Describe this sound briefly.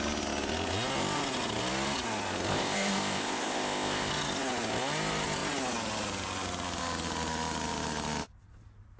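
Small chainsaw cutting into a hickory handle blank, revved up and let back down over and over as it makes a row of cuts.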